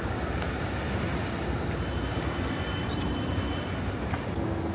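Steady city street ambience: a constant low rumble of distant traffic, with faint thin tones coming and going in the second half.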